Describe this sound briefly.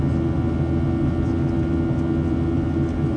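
Boeing 737-700's CFM56-7B jet engines and rushing airflow heard inside the passenger cabin: a loud, steady drone with a constant low hum.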